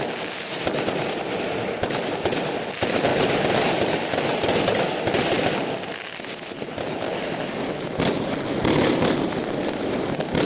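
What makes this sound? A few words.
fireworks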